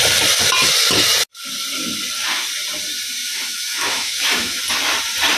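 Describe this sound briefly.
Chole masala frying in oil in an open aluminium pressure cooker, stirred with a metal ladle: a steady sizzle with regular scraping strokes, the masala at the stage of being roasted through.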